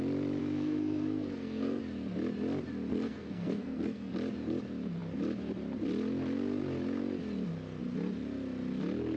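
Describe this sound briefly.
Quad ATV engine being ridden hard.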